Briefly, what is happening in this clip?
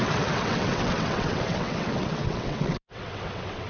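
Creek water rushing over rocks in a small cascade, a steady hiss that grows louder for most of its length.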